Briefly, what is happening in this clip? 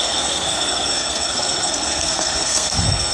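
Steady high-pitched insect chorus, several unbroken tones held together.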